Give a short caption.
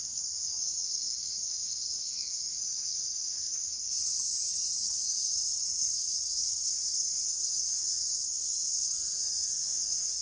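A dense, high-pitched insect chorus drones steadily throughout, without a break.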